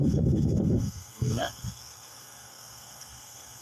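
About a second of loud, rough scraping and rubbing as a plastic cutting board and a spoon are handled over a ceramic bowl of raw fish pieces, while chopped onion, ginger and chili are tipped in; a short spoken word follows.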